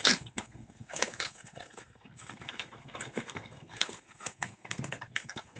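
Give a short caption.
Yellow padded mailer envelope crinkling and rustling as it is handled and torn open, in a run of irregular crackles and rips.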